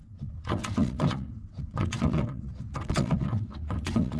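Ratchet wrench being swung back and forth on a suspension bolt of a VW bay-window bus, giving short bursts of ratchet clicks and metal knocks in quick runs of two or three strokes with brief pauses.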